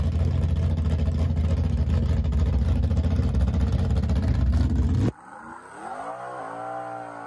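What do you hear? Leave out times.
Turbocharged Chevrolet Monte Carlo SS drag car's engine running loud and steady.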